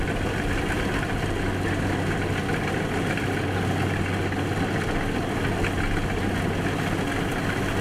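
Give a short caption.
Kubota combine harvester running steadily while cutting rice: a constant diesel engine hum mixed with the noise of its cutting and threshing machinery.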